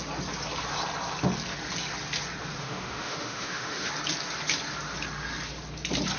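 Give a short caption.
Water spraying steadily from a hand-held bathing sprayer onto a wet German Shepherd's coat in a grooming tub, with a few sharp knocks now and then.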